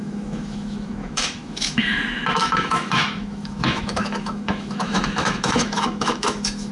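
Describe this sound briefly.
Small screws being unscrewed from an aluminium drive tray with a precision screwdriver: scattered clusters of light metallic clicks and ticks, separated by quieter stretches.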